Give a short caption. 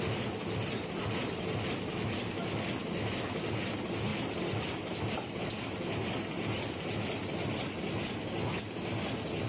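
Automatic paper cup making machine running at speed, with a steady, rapid mechanical clatter.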